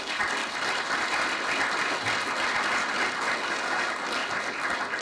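Audience applause, starting suddenly, holding steady and beginning to die away near the end.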